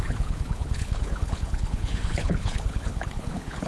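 Wind buffeting the microphone as a steady low rumble, with a few faint ticks and taps.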